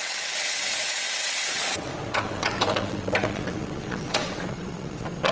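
Air ratchet running for about two seconds with a loud hiss, spinning out a 10 mm timing-cover bolt, then stopping abruptly. After it, scattered metal clicks and clinks from handling tools and parts over a low steady hum.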